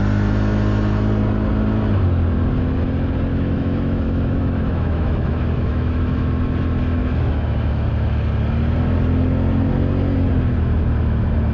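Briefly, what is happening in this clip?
Can-Am 1000 ATV's V-twin engine running as it is ridden.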